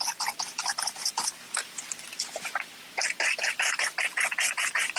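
Sponge-tipped paint applicator dabbing acrylic paint through a plastic stencil onto paper: soft, rapid taps, sparse at first, then denser and louder at about six a second from about three seconds in.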